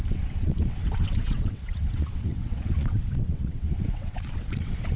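Wind rumbling on the camera microphone, with light splashes and drips as a kayak paddle dips into calm water.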